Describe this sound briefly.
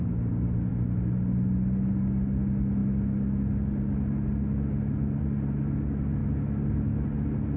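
Car engine and road noise heard from inside the cabin while cruising on a highway.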